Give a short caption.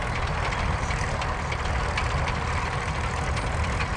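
Vintage crawler tractor engine running steadily as the tractor works the field pulling a plough.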